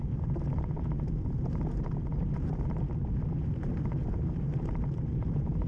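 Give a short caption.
Steady wind rush on the microphone of a camera on a mountain bike descending fast down a gravel road. Under it are tyre noise on the gravel and short rattles from the bumps.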